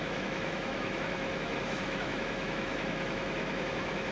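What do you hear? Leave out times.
Fire engines' diesel engines running steadily at idle: a constant heavy drone with a steady pitched whine over it.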